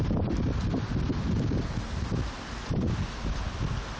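Wind buffeting a phone's built-in microphone outdoors: a loud, uneven low rumble that swells and dips in gusts.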